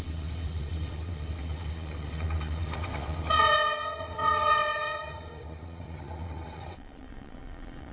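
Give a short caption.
Diesel locomotive approaching, its engine rumble growing louder as it nears.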